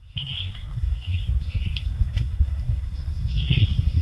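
Wild birds chirping in short clusters of high notes over a low, irregular rumbling noise. The sound cuts in abruptly after a brief moment of silence at the start.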